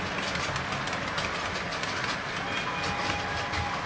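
OO gauge model train running along the track: a steady rolling noise with light, irregular clicking from the wheels on the rails.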